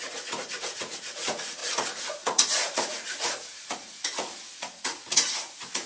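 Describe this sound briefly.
Wooden pestle pounding and grinding in a small steel mortar.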